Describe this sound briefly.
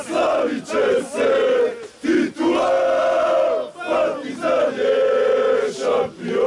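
A group of men chanting loudly in unison, football-supporter style, in short repeated sung phrases with brief breaks between them.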